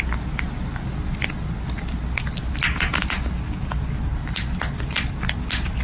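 Prairie dog crunching a hard biscuit treat: a string of sharp, short crunches from about two and a half to five and a half seconds in, over a low steady hum.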